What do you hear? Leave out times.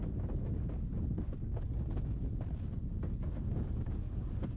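Strong wind buffeting the microphone of a rig-mounted camera on a windsurfer planing at speed, with frequent irregular slaps of the board on the chop and rushing water.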